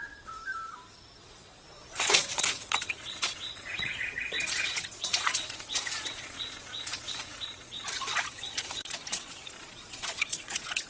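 Water splashing and sloshing in a metal basin as hands rinse a batch of hard-shelled giant water bugs, with many sharp clicks and knocks of the bugs against one another and the basin. Faint bird chirps come just before the washing starts, about one and a half seconds in.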